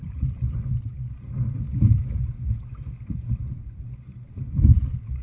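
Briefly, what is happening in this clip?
Wind buffeting the microphone over water rushing past a sliding-seat rowing boat.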